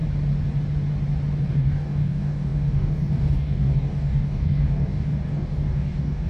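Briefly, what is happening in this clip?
Steady low rumble of a GO Transit bilevel passenger coach running along the track, heard from inside.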